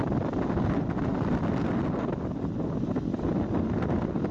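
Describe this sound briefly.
Wind buffeting the microphone aboard a moving passenger ferry, over a steady low rush of the boat and the water.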